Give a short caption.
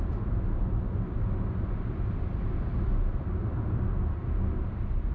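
2018 Perodua Alza cruising at highway speed, heard from inside the cabin: a steady low drone of tyre, wind and engine noise.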